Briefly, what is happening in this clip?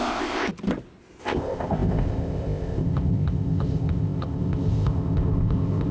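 A car driving, its engine and road rumble steady as heard from inside the cabin.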